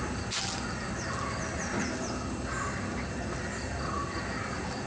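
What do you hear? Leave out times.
Outdoor ambience: birds calling, over a steady high-pitched whine.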